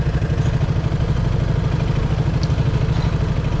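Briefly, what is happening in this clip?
KTM Duke 200 single-cylinder engine running steadily under way, with road noise.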